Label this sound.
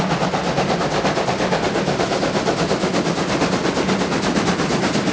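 steam locomotive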